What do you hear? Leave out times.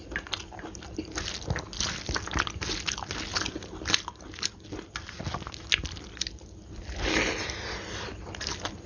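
Chewing and lip-smacking of a person eating rice with dal and stuffed bitter gourd by hand, with many sharp wet clicks. There is also the sound of fingers mixing and gathering rice on a steel plate between mouthfuls.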